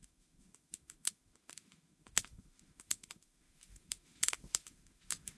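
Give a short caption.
Small wood campfire of split logs and kindling crackling as it catches, with many irregular sharp snaps and pops.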